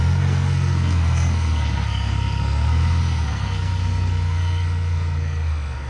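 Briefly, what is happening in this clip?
Off-road vehicle engine revving in repeated pulls.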